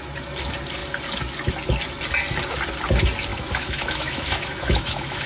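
Kitchen faucet turned on, water running from the tap into a stainless steel bowl of raw chicken wings as hands rub and rinse them under the stream. Several dull knocks come through, the loudest about three seconds in.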